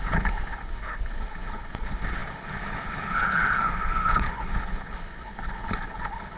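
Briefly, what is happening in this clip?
Mountain bike descending a dirt trail, heard from a camera on the bike or rider: tyres rumbling over dirt and loose stones.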